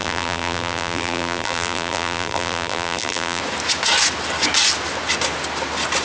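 Short, soft, scratchy strokes of a small brush spreading unthickened epoxy onto the wooden scarf surface of a boat plank, scattered irregularly over a faint steady low hum.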